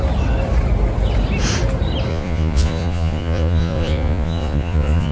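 Scattered short bird chirps over quiet outdoor ambience with a low wind rumble on the microphone.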